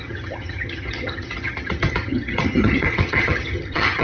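Paper crinkling as a sheet is curled into a funnel to pour loose glitter back into its jar: faint at first, then a quick run of small crackles and taps over the last couple of seconds, the sharpest one at the end.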